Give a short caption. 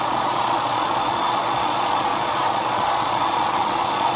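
Wagner Home Decor electric paint sprayer running steadily while spraying paint: a steady motor drone with a rush of air.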